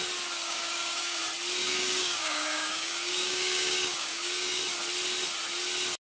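Table saw running and cutting a small wooden block: a steady hum under a strong high hiss, the hum dipping in pitch twice as the blade takes the cut. It cuts off suddenly near the end.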